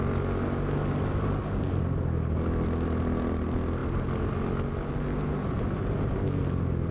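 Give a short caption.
Quarter midget's single-cylinder Briggs & Stratton Animal engine running at racing speed. Its pitch rises and falls continuously as the car is driven around the dirt oval.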